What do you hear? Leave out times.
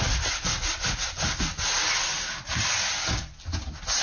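Hand sanding along the edge of a painted wooden board with a folded sheet of sandpaper, in quick back-and-forth strokes: the final sanding of a furniture refinish.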